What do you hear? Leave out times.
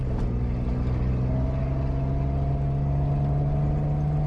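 Mitsubishi Pajero's 3.0-litre V6 engine pulling the 4x4 along a dirt track.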